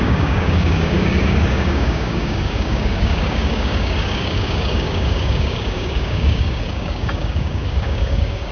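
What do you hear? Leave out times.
Street traffic: cars and other vehicles passing, with a steady low rumble.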